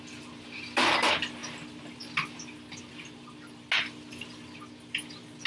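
Dishes and cooking utensils clinking and knocking: two loud knocks close together about half a second in, then a few single sharper clicks, over a steady low hum.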